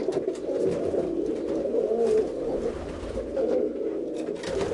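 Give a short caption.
Domestic roller pigeons cooing continuously in a small loft, several voices overlapping into a steady murmur. A few short, louder noises break in.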